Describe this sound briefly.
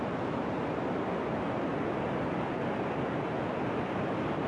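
Ocean surf breaking on a sandy beach: a steady wash of noise that swells and eases gently.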